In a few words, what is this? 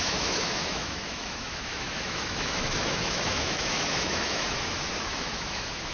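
sea waves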